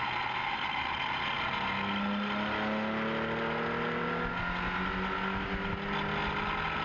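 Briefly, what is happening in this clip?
Rover K-series VVC four-cylinder engine in a Mini at racing speed. The revs climb and fall back through gear changes.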